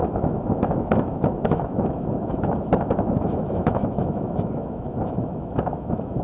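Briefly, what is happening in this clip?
Aerial fireworks bursting in quick succession, many sharp bangs and crackles over a steady low rush of wind buffeting the microphone.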